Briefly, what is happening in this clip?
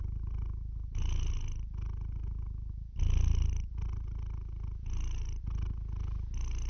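Domestic cat purring steadily while asleep, close up.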